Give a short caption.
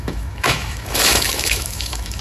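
Sword blades cutting through cartons.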